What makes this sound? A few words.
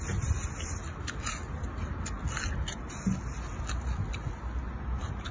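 food handling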